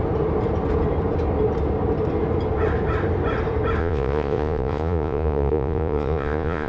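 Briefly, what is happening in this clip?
Steady low mechanical drone of a steamship's engines in a harbour soundscape.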